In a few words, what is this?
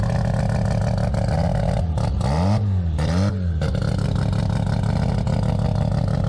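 car engine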